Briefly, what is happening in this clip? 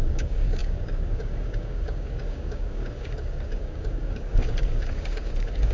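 Car engine and road noise heard from inside the cabin while driving: a steady low rumble with scattered light clicks.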